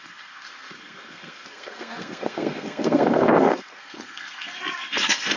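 People's voices, spectators or players talking and calling out, quiet at first and loudest about two and a half to three and a half seconds in.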